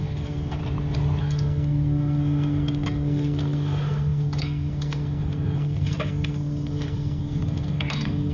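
Scattered light metallic clicks and taps of an Allen key tightening a drain plug on an outboard motor's fuel-system housing, over a steady low hum.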